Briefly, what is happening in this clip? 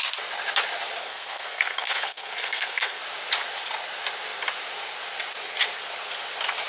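Depron foam sheet being handled and cut with a snap-off utility knife along a ruler.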